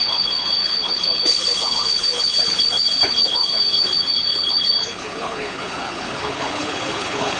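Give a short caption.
Karosa B 961 articulated diesel bus.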